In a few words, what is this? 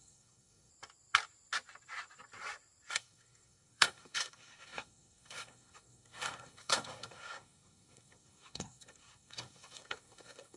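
wood knocking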